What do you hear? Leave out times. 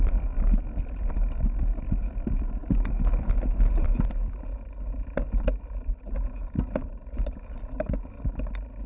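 Mountain bike ridden over rough ground, picked up by a bike-mounted GoPro.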